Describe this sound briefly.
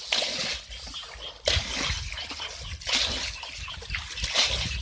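Shallow muddy water being bailed with a bucket: irregular splashing and pouring as water is scooped up and tipped out.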